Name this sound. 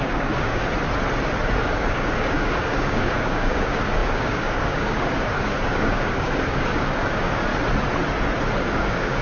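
water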